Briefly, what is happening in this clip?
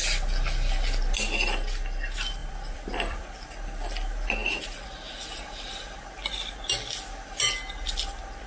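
A spoon scraping and clinking against a ceramic plate in many irregular short strokes, gathering up the last grains of rice.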